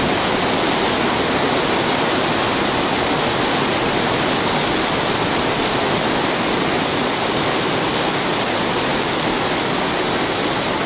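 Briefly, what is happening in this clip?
Steady, even rushing noise, like running water, without change and with no distinct hoofbeats standing out.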